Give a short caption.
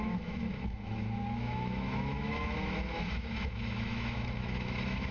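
Car engine driven hard on a track, revving up and dropping back repeatedly through shifts and lifts.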